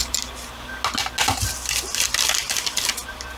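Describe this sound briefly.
Precision screwdriver backing out the small screws of a laptop's heat-pipe cooler and fan: irregular light clicks and short scrapes of the bit on the screw heads and metal.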